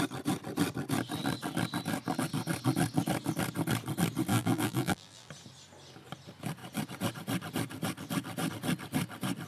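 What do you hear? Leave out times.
Garlic rubbed fast on a flat metal hand grater against a wooden cutting board.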